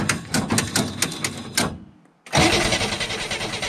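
Air-cooled flat-six of a 1961 Chevrolet Corvair Monza cranking over on the starter in quick even pulses, then, after a brief break about two seconds in, running loud and steady. It is a first start after long sitting, running on fuel poured straight into the carburetors.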